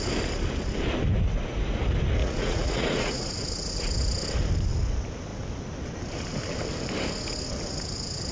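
Paraglider wing fabric and lines rustling as they are handled with gloved hands, with wind buffeting the microphone. A steady high buzz comes and goes three times, each stretch lasting one to two seconds.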